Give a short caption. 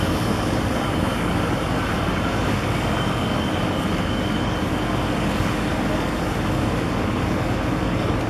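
Large container ship passing close by on the water.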